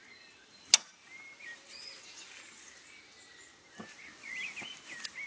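An articulated double welding magnet snapping onto a steel bar with one sharp metallic click about a second in, then a couple of fainter knocks as it is settled in place near the end. Birds chirp in the background.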